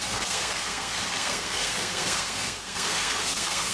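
Plastic bubble wrap crinkling and rustling as it is handled and pulled open by hand, with several short louder crackles.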